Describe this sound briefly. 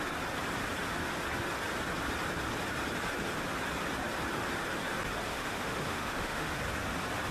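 Waterfall pouring into a rock pool: a loud, steady rush of falling water.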